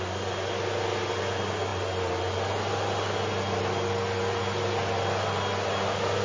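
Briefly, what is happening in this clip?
Upright vacuum cleaner running on a rug.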